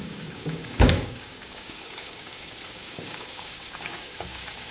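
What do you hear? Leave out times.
Metal utensils clattering as a spoon is pulled out of a crowded kitchen drawer.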